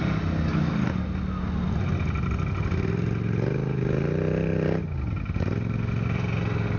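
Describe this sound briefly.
Quad ATV engines running hard in thick mud, the pitch climbing and falling over and over as the throttle is worked.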